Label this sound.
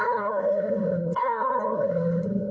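church bell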